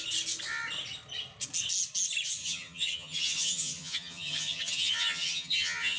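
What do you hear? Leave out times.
Many caged aviary birds, budgerigars and cockatiels among them, squawking and chirping at once in a dense, continuous chatter of short high calls.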